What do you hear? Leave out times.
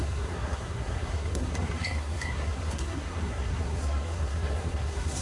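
Knife cutting an onion held in the hand.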